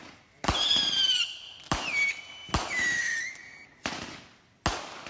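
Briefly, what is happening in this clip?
Consumer fireworks going off: a rapid, irregular string of sharp bangs and pops, mixed with many high whistles that fall in pitch.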